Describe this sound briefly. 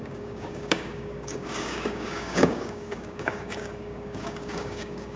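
Knife slitting the packing tape on a cardboard box, with faint cardboard rustles and scattered sharp taps and scrapes as the flaps are worked open.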